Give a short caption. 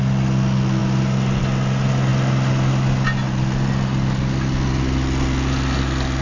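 Wacker trench roller's diesel engine running steadily.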